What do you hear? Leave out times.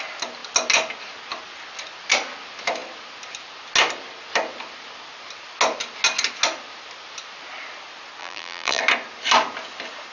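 A wrench working on steel bolts: irregular sharp metal clicks and clinks, singly and in short clusters, as the two bolts holding a planter's fertilizer hopper are undone.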